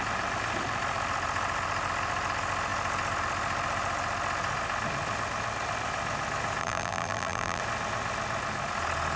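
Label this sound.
tractor engine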